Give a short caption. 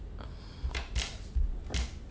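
Plastic-wrapped candy bars being slid and tapped on a metal tray.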